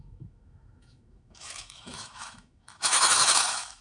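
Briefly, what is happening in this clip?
Small hard plastic toys handled and opened by hand: scattered clicks, taps and rustling scrapes of plastic.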